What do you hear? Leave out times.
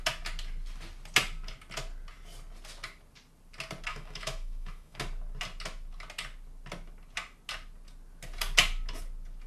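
Irregular sharp clicks and light knocks of plastic and metal parts being handled inside an opened Sony CMT-CP33MD mini hi-fi, with a few louder clicks scattered through.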